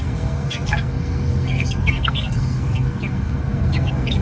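Young chickens foraging in grass, giving scattered short, high cheeps, over a steady low hum.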